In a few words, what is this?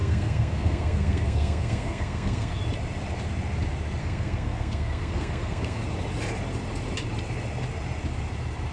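train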